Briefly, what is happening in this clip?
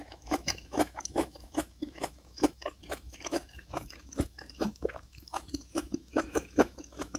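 A person chewing food close to the microphone, with wet chewing and irregular crisp crunches and clicks.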